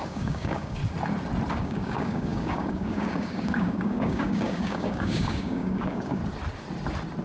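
Wheeled suitcase pulled over packed snow and ice, its wheels rumbling and clattering irregularly, with footsteps.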